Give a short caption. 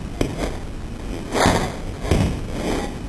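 Footbag play on a concrete sidewalk.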